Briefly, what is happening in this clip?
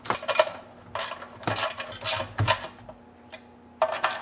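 Ratchet wrench clicking in short runs while the bolts holding a small engine's recoil starter housing are tightened, with brief pauses as the tool moves from bolt to bolt.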